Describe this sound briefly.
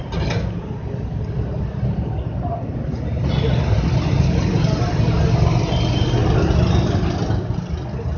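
Busy street ambience: a steady traffic rumble with background voices, and a couple of short high beeps.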